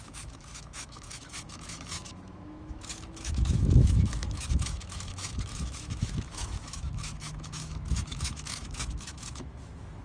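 Hand trigger spray bottle pumped rapidly, about four short sprays a second, with a pause about two and a half seconds in and the spraying ending about nine and a half seconds in. A brief low rumble, the loudest sound, comes around three and a half seconds in.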